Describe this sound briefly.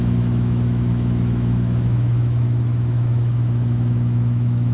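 Twin Cessna T303 Crusader's two piston engines and propellers in cruise, a loud steady drone heard from inside the cabin. One of the higher notes in the drone fades out and comes back a few times.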